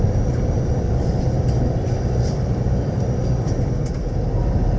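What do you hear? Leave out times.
Bus running with a steady low engine and road rumble.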